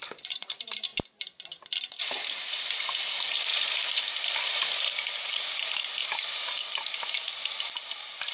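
Wet ground curry-leaf and cashew paste sizzling steadily in hot oil in a stainless steel pot, starting about two seconds in as the paste lands. Before that, metal clinks and a sharp knock from the steel tumbler against the pot as it is tipped and scraped out.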